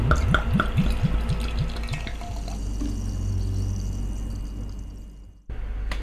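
Liquid dripping: a quick run of drops, about four a second, which thins out and fades away over a few seconds.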